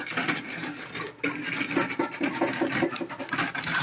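A block of ice being scraped back and forth on a metal box grater, shaving it into a bowl: repeated quick rasping strokes.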